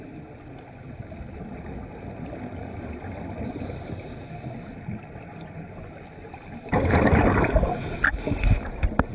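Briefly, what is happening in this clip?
Muffled underwater sound picked up through a sealed camera housing.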